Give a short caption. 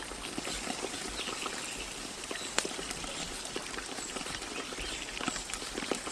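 Knife blade shredding a peeled mango, a quick run of short scrapes and clicks.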